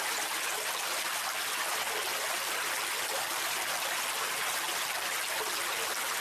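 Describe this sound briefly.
A small brook splashing steadily over a low rock ledge into a shallow pool: an even, bright rush of water with fine trickling, constant throughout.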